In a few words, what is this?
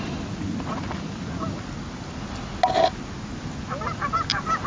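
tongs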